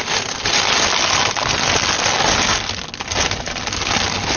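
Clear plastic packaging crinkling as it is handled and opened to get at a bundle of cross-stitch embroidery floss. It comes in uneven rustles, loudest about a second in and again around two and a half seconds.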